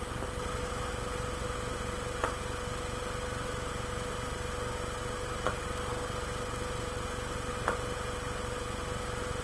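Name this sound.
hum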